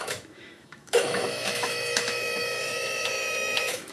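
QuickJack portable lift's electric hydraulic power unit running as the lift raises the car: a steady motor-and-pump whine that starts about a second in and cuts off just before the end.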